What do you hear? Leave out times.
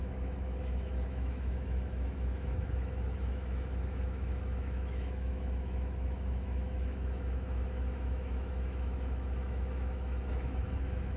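Boat engine running steadily with an even, low hum and no change in speed.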